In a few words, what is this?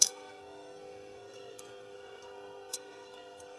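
tweezers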